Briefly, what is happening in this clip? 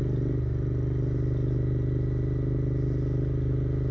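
Royal Enfield Interceptor 650's parallel-twin engine running steadily at a low, even pace while the motorcycle is ridden slowly along a dirt track.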